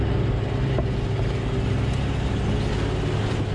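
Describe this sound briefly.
Car driving along a rough concrete-and-dirt road: a steady engine hum with tyre and road noise.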